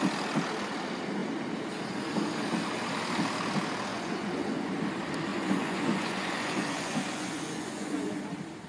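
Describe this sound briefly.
Diesel multiple-unit passenger train passing close by.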